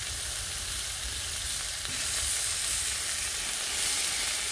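Tri-tip steaks sizzling steadily on a hot griddle plate as they sear at the end of a reverse sear, with a low rumble underneath.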